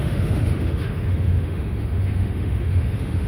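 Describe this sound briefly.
Double-stack intermodal freight train's loaded well cars rolling past close by: a steady low rumble of steel wheels on the rails.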